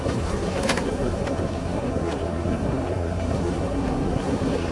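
Steady low hum inside a car's cabin, the engine idling, with one faint click a little under a second in.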